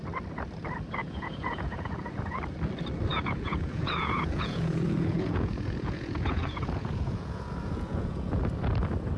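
A motorbike ride, with wind rushing over the microphone and the engine running underneath. A quick series of short high chirps sounds through the first half.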